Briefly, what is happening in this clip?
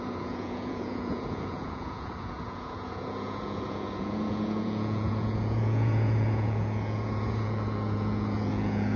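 Mercedes-Benz 1620 truck's diesel engine running under way, its note slowly climbing.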